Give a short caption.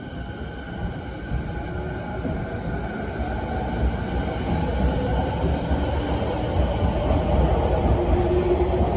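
TWR 70-000 series electric train pulling out of the station. Its motors whine, rising in pitch as it gathers speed, over the rumble of its wheels on the track. The sound grows loud as the cars pass.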